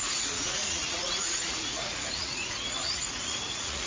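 Slot cars' small electric motors whining around a multi-lane track, several high-pitched whines rising and falling over and over as the cars speed up and slow down through the turns.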